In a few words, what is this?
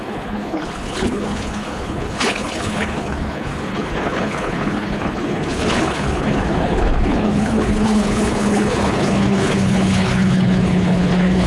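engine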